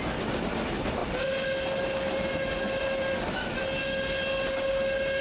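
Two long blasts of the steam whistle of Mitsubishi Type 80 locomotive No. 851, heard from inside a coach it is hauling, over the steady running noise of the carriage on the rails. Each blast holds one steady pitch. The first starts about a second in, and a short gap separates it from the second.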